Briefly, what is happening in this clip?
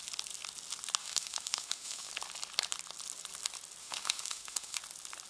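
A brush in its plastic packaging crinkling and crackling close to the microphone: a dense, continuous patter of fine crackles.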